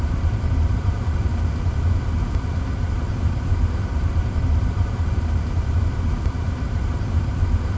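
A steady, deep rumble with no beat, like a large vehicle standing with its engine running.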